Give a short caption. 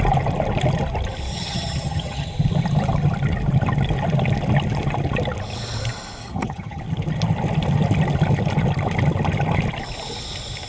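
Scuba diver breathing through a regulator underwater.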